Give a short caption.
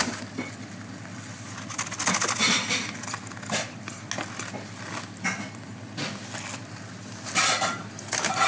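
African grey parrot chicks shuffling and flapping their wings on newspaper and tissue bedding in a plastic box. The paper rustles and scratches in irregular short bursts, with quieter gaps between them.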